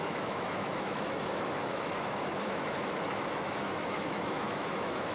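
Bottle unscrambler running, with a steady dense rattle and whir of machinery and bottles clattering as they are sorted upright and fed out along the conveyor.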